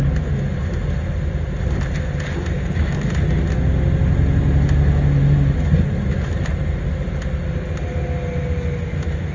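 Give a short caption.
Alexander Dennis Enviro400 MMC double-decker bus heard from inside the passenger saloon while driving: a steady low engine rumble whose pitch rises and falls several times as the bus speeds up and slows, with frequent small rattles and clicks.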